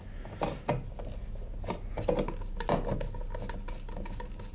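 Screwdriver turning screws out of a plastic battery-charger housing: faint scraping and rubbing with a few light clicks, the sharpest about three seconds in.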